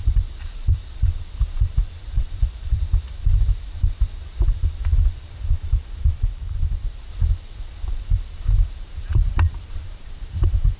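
Walking footsteps heard as dull, even thuds through a body-worn camera, about two a second, with one sharper knock about nine seconds in.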